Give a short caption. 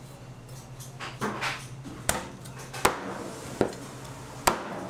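Knife chopping on a cutting board.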